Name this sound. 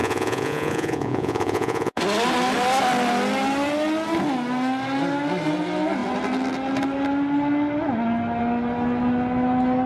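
race car engine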